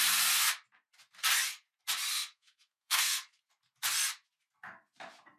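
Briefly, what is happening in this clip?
Pressurised spray hissing in bursts.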